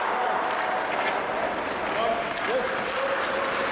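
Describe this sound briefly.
Indoor ice rink practice noise: a steady wash of sound with faint distant voices and calls through it.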